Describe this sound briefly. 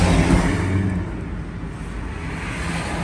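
Vehicle engine running, swelling louder and fading back several times over a steady low hum.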